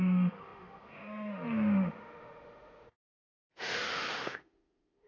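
Two drawn-out, deep animal calls, the second falling in pitch as it fades, followed about four seconds in by a single short, breathy hiss or snort from an animal.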